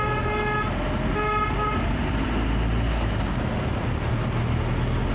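Vehicle horn tooting twice in short blasts in the first two seconds, then the steady low rumble of the engine and road noise heard from inside the cab.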